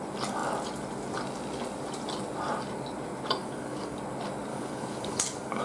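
Wet chewing and mouth sounds of someone eating ramen noodles: scattered small clicks and smacks, with a louder slurp of noodles about five and a half seconds in.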